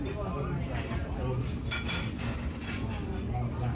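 A single sharp clink of tableware, metal cutlery against a ceramic plate or glass, with a brief ringing about two seconds in, over a low murmur of voices.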